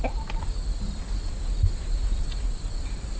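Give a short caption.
Hens clucking.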